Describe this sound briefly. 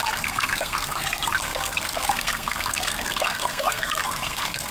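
Shallow creek trickling over rocks and fallen branches: a faint, steady babble of many tiny splashes.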